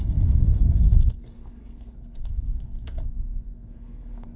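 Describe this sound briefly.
Keys pressed on a computer keyboard close to the microphone.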